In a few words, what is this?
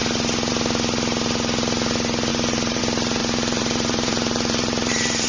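circular saw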